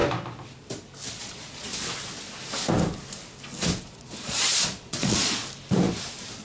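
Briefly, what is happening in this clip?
Cardboard boxes being handled: flaps and sides scraping and rubbing, with several sharp knocks as the boxes are moved and set down, and the crinkle of a box's clear plastic wrapping.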